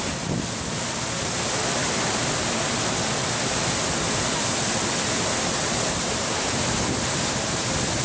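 FlowRider surf simulator's pumped sheet of water rushing steadily up the padded ramp, a loud even rush.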